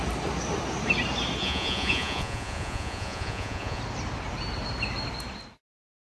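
Outdoor ambience: birds chirping over a steady low rumble. The calls come about half a second in and again near the end, and the sound cuts off abruptly about five and a half seconds in.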